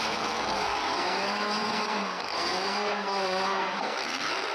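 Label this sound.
car engine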